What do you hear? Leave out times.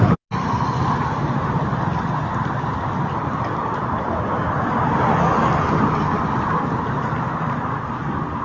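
Road traffic on a rain-wet street: a steady noisy wash of passing vehicles.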